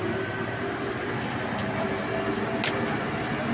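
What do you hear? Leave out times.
Coach bus cabin noise while riding: steady engine hum and road rumble, the engine note shifting in pitch.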